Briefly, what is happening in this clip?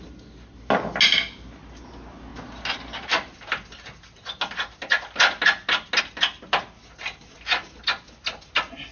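Metal clinking and clicking of steel bolts, nuts and tools as the transmission crossmember and mount nuts are fitted and started by hand.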